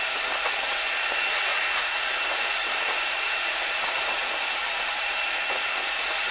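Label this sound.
hiss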